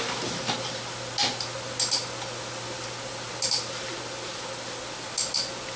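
A handful of faint, sharp clicks at irregular intervals while a mid-2011 iMac is being shut down by hand, over a low steady hum.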